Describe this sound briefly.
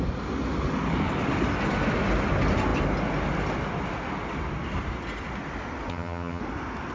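Lorries and vans driving round a roundabout.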